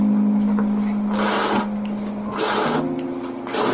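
A person slurping ramen noodles from chopsticks: about four sharp, loud slurps a second or so apart.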